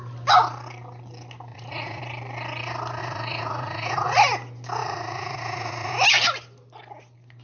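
Miniature pinscher puppy growling over its food bowl, guarding its food from a hand reaching in. A long growl is broken by three loud, sharp barks: about half a second in, midway, and near the end.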